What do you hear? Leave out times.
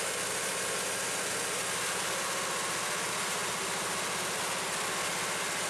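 GM 8.1-litre V8 natural gas engine of a Kohler 125 kW generator set running steadily at its governed 1800 rpm, the generator holding 60 Hz. An even engine drone with several steady tones, no change in speed.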